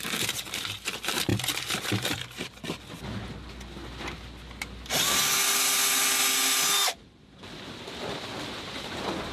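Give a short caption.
Crackly peeling of masking tape.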